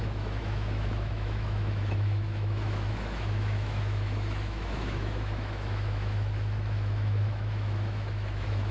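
Boat's Yamaha outboard engine running with a steady low hum, under water washing and splashing along the hull and wind.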